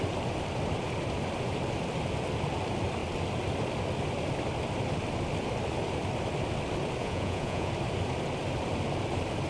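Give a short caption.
Small rocky cascade of a woodland brook.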